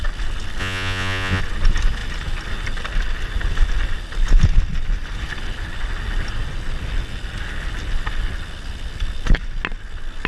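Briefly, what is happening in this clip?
Mountain bike rolling fast down a dirt trail: tyre noise on the dirt.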